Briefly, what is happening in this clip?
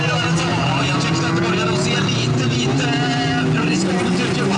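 Several bilcross (folkrace) cars racing on a dirt track, their engines revving up and falling away over and over, with sudden drops in pitch where a driver shifts or lifts off.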